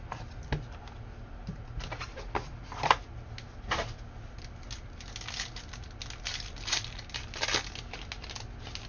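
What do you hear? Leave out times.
Plastic wrapping on trading-card packs being torn open and crinkled by hand.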